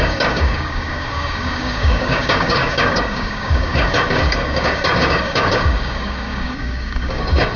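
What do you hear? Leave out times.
Metal ladle scraping and clanking against a wok in irregular strokes as greens are stir-fried, over the steady rumble and hiss of a gas wok burner.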